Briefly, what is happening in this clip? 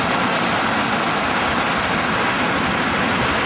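Ocean surf breaking on the shore, mixed with wind blowing across the microphone: a steady, even hiss with no distinct events.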